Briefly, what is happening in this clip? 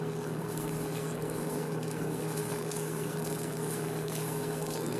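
Carving knife slicing through a rare roast beef on a wooden cutting board: faint wet squishing and light clicks.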